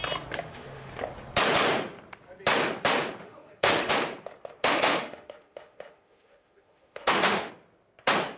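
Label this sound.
pistol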